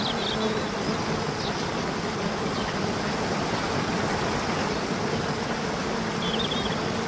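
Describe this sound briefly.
Outdoor ambience.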